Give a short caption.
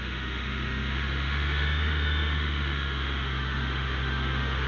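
Farm tractor pulling a loaded silage trailer, its engine running steadily and growing louder as it approaches. It passes close by with a rush of tyre and trailer noise.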